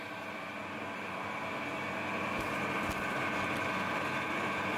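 Colchester Master 2500 metal lathe running, its motor and gear train giving a steady hum and whine that grows gradually louder, with a few faint clicks about midway.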